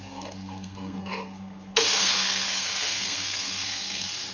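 A wheat-flour ghavne flipped onto a hot, oiled flat pan: about two seconds in, a sudden loud sizzle starts and slowly fades. A low steady hum runs underneath, and there is a short knock near the end.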